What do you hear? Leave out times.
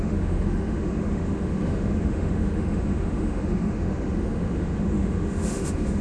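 An engine running steadily, a deep, unchanging drone.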